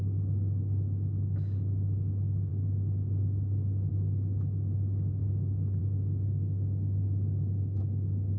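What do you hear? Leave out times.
Turboprop airliner's engine and propeller drone in flight, heard from inside the cabin: a loud, steady, deep hum that does not change.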